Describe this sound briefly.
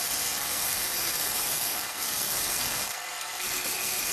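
Wood lathe spinning while a turning tool cuts and reshapes the top of an epoxy resin and wood lid, a scraping cutting sound, played back sped up. The sound changes abruptly at several cuts in the footage.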